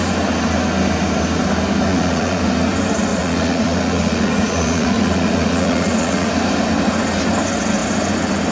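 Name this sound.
excavator engine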